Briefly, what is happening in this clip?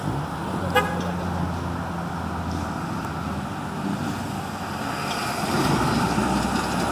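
Road traffic passing a railroad grade crossing: a truck's engine running low and steady as it goes by.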